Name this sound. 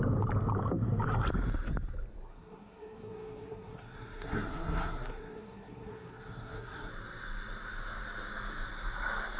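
bath tap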